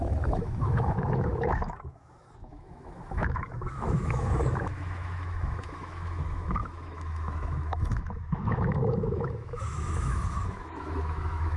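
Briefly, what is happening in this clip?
Scuba diver breathing through a regulator underwater.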